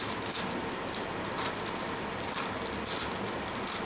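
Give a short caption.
5x5 Rubik's cube turned by hand.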